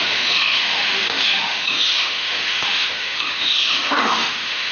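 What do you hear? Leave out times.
Bottle gourd and potato pieces sizzling in hot oil in a metal kadai while a flat metal spatula stirs and scrapes them across the pan in repeated strokes.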